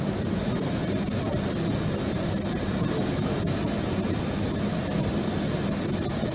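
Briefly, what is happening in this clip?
Steady hiss and low hum of running packaging machinery in a busy exhibition hall, with indistinct background voices and a few faint clicks.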